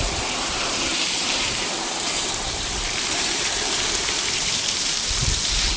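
Water from a garden hose spraying and splashing onto a horse's tail and wet paving, a steady hiss, as shampoo suds are rinsed out. Low wind rumble on the microphone comes in near the end.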